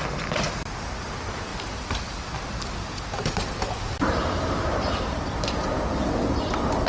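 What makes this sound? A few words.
trick impacts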